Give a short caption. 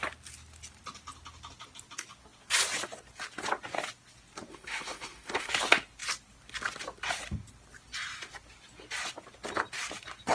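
Stiff, heavy pages of a large wallpaper sample book being turned one after another.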